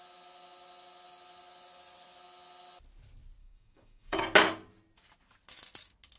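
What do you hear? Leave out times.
Electric belt grinder.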